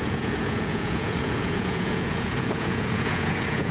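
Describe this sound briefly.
Ride in an auto-rickshaw: its engine runs with a steady low drone under street traffic noise, and vehicle horns toot in short bursts several times.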